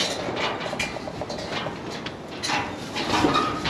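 Rustling and scuffling in straw bedding with scattered light knocks and taps, as goat kids and people move about in a pen.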